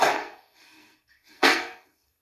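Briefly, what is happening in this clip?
Metal clinks and knocks as a grinding wheel is lifted off the Tormek sharpener's shaft and another wheel is slid on and fitted. There are four separate clanks.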